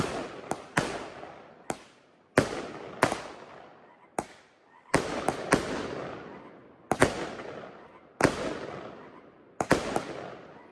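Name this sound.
fireworks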